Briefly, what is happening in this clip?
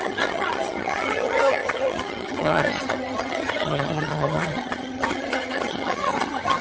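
Crowd chattering in a large gym hall.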